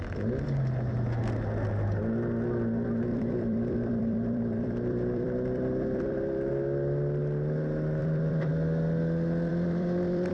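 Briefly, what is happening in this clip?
The car's engine heard from inside the cabin while lapping a circuit.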